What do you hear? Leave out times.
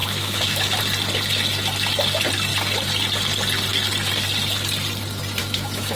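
Water trickling and hissing from a leaking PVC ball valve fitted on a pressurised pond bottom-drain purge pipe; the leak is a sign of a badly seated O-ring.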